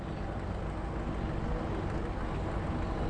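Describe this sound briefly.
Engines of vintage International Harvester Farmall tractors running steadily as they drive past in a line, a continuous low engine drone.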